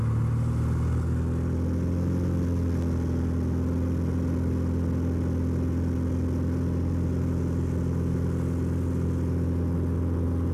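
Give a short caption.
Socata TB-20 Trinidad's six-cylinder Lycoming engine and propeller at full takeoff power, heard from inside the cabin.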